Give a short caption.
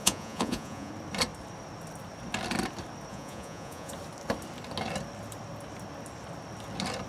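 Tongue-and-groove pliers and a plastic RV city water inlet clicking and scraping against a brass fitting as the inlet is screwed on and tightened, in scattered irregular clicks.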